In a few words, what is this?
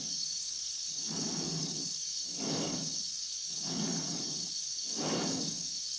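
breathing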